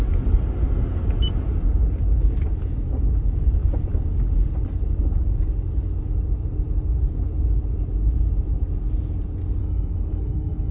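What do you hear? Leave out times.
Low, steady rumble of a car driving slowly, heard from inside the cabin, with a faint steady hum and a few faint clicks scattered through it.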